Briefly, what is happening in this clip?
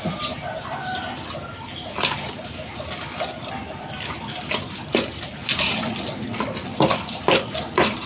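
Seasoned ground pork being mixed in a stainless steel pot with a spatula and by hand: soft wet stirring.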